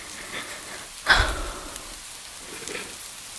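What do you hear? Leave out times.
A woman's soft breathy exhales and sighs close to the microphone: about five short breaths at irregular intervals, with quiet between them.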